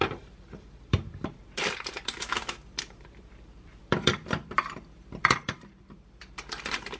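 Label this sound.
food preparation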